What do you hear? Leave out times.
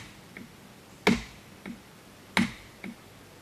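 Hammer blows on the top of a steel ground rod, driving it into hard, rocky clay soil.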